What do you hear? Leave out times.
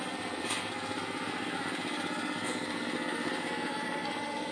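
3 hp electric air compressor with a twin-cylinder pump running steadily, giving a constant mechanical hum.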